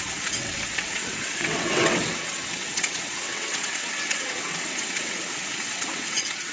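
Spiced taro root (arbi) frying in oil in a pot as its masala roasts: a steady sizzle with scattered crackles, a few sharper ones about half a second in and a cluster near the end.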